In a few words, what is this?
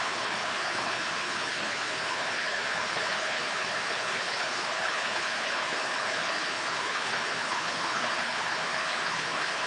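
machinery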